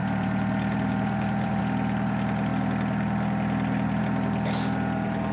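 1988 Suzuki Samurai's swapped-in 1.6-litre VW four-cylinder diesel running steadily at idle, with the electric fuel pump's whine, really loud, carrying over it.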